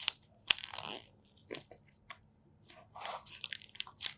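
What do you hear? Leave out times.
Plastic shrink-wrap being peeled off a product box and crumpled by hand: crinkling and crackling with sharp snaps.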